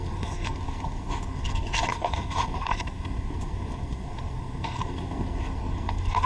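Light scattered taps of footsteps and camera handling over a low rumble on the camera's microphone, with one sharp click about six seconds in.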